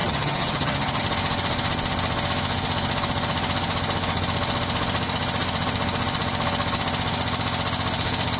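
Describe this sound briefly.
Inboard engine of a motorised wooden river boat running steadily under way, with a fast, even beat.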